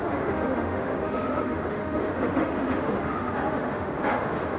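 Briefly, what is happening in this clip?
Freight train of tank cars rolling across a steel girder bridge.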